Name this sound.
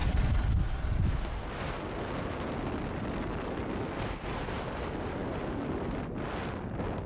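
motorcycle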